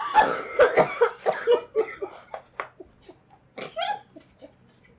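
Several people laughing hard and coughing. The laughter is loudest over the first two seconds, then trails off into short scattered gasps and coughs.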